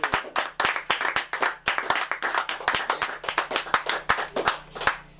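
Audience applauding, a dense patter of individual hand claps, which cuts off abruptly near the end.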